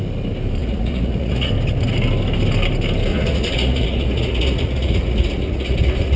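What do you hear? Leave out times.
Chairlift running.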